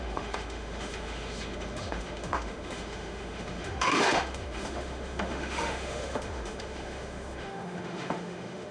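Wooden spatula stirring a simmering curry in a skillet: a soft, steady sizzle with a few light scrapes, and one louder clatter about four seconds in.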